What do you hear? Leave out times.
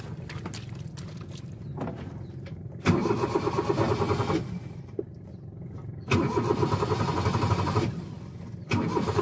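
A small fishing boat's engine starting: a few short bursts of noise.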